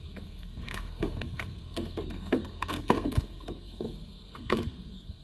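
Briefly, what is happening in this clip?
Scattered clicks and knocks of hands and a hand-held camera moving around the opened metal chassis of an LCD TV, with low handling rumble and a faint steady high tone beneath.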